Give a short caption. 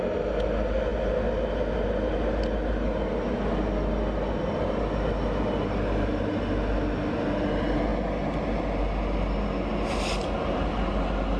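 Two EMD SD70LC diesel-electric locomotives hauling a general freight train past at speed: a steady diesel drone over the rumble of the wagons' wheels on the rails.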